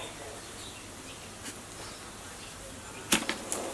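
A knife cutting through an Adenium (desert rose) branch while pruning: a sharp snap about three seconds in, then a second smaller click just after, the branch severed in a single stroke.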